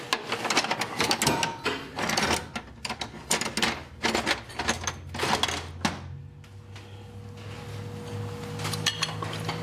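Metal hand tools clinking and clattering, sockets and extensions being handled. A steady low hum comes in about halfway.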